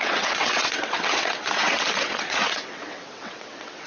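Crinkly packaging being crumpled and rustled by hand as a blind-box vinyl figure is unwrapped, for about three seconds. Then it goes quiet apart from a single click near the end.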